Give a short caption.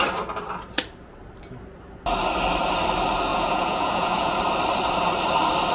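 A brush scrubbing aluminium sheet in quick strokes.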